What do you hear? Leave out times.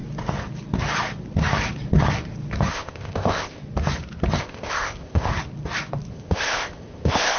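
Paintbrush wet with watered-down indigo dye being stroked back and forth across cotton fabric.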